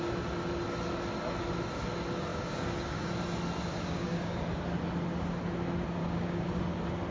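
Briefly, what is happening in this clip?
Domino K600i UV inkjet label press running steadily, a constant machine hum and whir with held tones as the label web moves through.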